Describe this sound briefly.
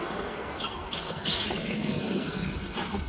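Traxxas brushless electric RC monster truck driving on pavement.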